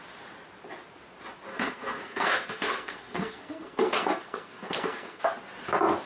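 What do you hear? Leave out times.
A shipping package being opened by hand: the box and packing material rustling and crinkling in short, irregular spells.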